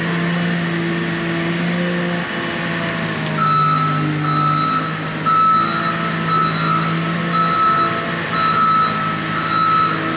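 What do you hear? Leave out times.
Wheel loader's diesel engine running, its pitch lifting and settling with the throttle.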